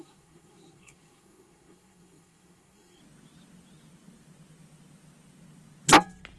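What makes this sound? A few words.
air rifle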